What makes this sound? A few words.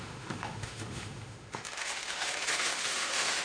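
plastic bag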